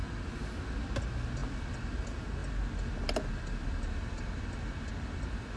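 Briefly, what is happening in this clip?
Steady low rumble of a car on the move, heard inside its cabin, with a few faint clicks.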